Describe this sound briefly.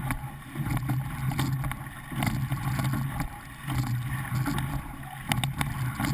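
Water rushing along a racing shell's hull and wind on the deck-mounted microphone.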